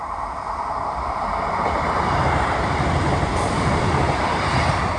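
A diesel multiple unit approaching and passing close by. Its engine and wheel-on-rail noise swell from about a second in, are loudest around the middle, then ease off.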